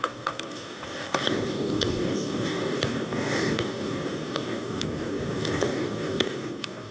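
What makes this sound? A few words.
hand saw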